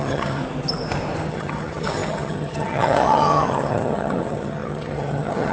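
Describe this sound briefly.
A few sharp clicks of a table tennis ball struck by bats and bouncing on the table as a rally ends, over the murmur of voices in a large hall.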